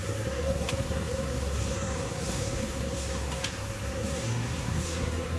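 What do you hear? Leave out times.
Steady machinery hum: a low rumble under one constant mid-pitched whine, with a few faint clicks.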